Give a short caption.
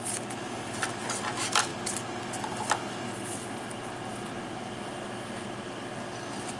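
Trading cards being handled and set down, a few light clicks and taps over a steady room hum.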